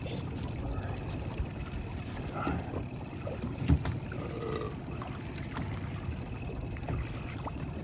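Steady low rumble and water noise of a fishing boat trolling on open water, with one sharp knock about three and a half seconds in.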